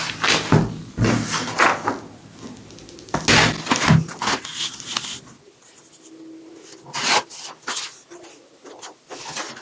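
Paper and card being handled on a cutting mat: rustles and light knocks as journal pages are moved and a sheet of card stock is laid on a sliding paper trimmer. About seven seconds in there is a short scrape as the trimmer cuts the card.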